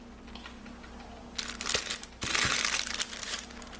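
Clear plastic packaging crinkling as packs of mini wooden clips are handled, in a few bursts that are loudest for about a second near the middle, with a couple of light knocks.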